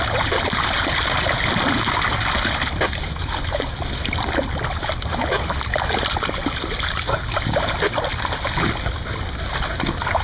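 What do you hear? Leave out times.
A pack of beagles wading through shallow swamp water, splashing and sloshing irregularly.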